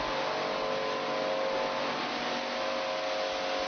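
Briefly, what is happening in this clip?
Kärcher cleaning machine running steadily on the cellar floor: an even rushing with a constant motor whine.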